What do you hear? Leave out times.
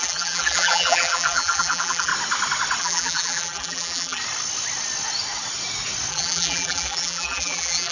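Wild birds calling: repeated rapid trills and thin whistled notes.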